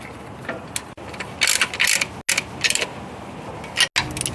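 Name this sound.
hand tools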